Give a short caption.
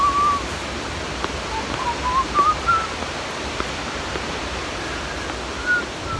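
A person whistling a wandering tune in short phrases with pauses between them, over a steady low rumble of wind on the microphone.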